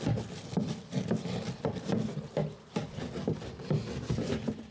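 A brush scrubbing the inside bottom of a plastic HMMWV fuel tank in a little gasoline, in quick strokes about twice a second, loosening the diesel-bug sludge stuck there.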